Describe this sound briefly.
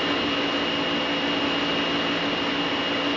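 Ninja blender running at a steady speed, loud, with a steady whine, pulverising torn scrap paper and water into papermaking pulp.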